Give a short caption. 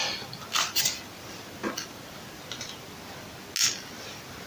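Light clicks and taps of small metal lock parts being handled and set down on a plastic pin tray.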